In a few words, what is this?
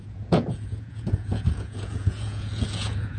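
engine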